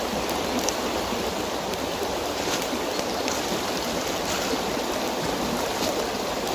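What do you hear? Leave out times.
Shallow river flowing over stones, a steady rush of water, with a few brief splashes as a gutted carcass is rinsed in it.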